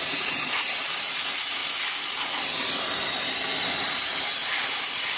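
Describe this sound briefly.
Gas brazing torch flame hissing steadily while it heats a crack in a cast-iron woodworking plane that is being brazed with flux-coated brass rod.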